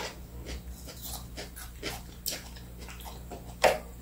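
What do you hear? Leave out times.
Two people biting into and chewing crisp fresh fruit pieces close to the microphone: faint crunches and mouth clicks at irregular intervals.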